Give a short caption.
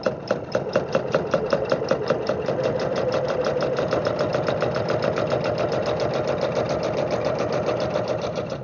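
Singer Quantum sewing machine stitching through several layers of vinyl.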